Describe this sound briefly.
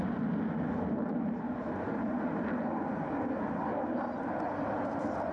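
Swiss Air Force F/A-18C Hornet's twin General Electric F404 turbofan engines, a loud, continuous jet noise as the fighter flies a display overhead.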